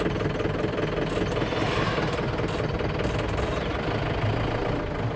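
Force Traveller van's diesel engine and road noise heard from inside the cab while driving, a steady drone.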